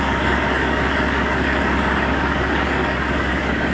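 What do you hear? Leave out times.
Steady running of a semi truck's idling diesel engine, slowly getting a little quieter, with a few faint clicks.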